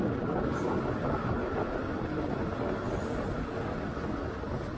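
Kawasaki ER-6n's 650 cc parallel-twin engine running as the motorcycle cruises, mixed with a steady rush of wind and road noise.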